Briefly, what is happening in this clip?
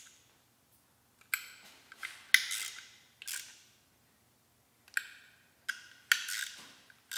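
Hand ratchet wrench clicking and metal clinking in short bursts with pauses between, as the bolts of a billet aluminum motor end bell are snugged by hand after being run in with an impact gun.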